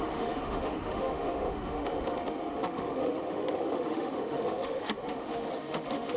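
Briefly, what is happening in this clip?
Coal-fired 7.25 inch gauge miniature steam locomotive running along its track, heard close up from the driver's seat on the tender: a steady mechanical running sound of the engine and wheels on the rails.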